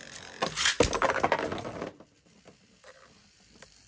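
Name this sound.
spinning top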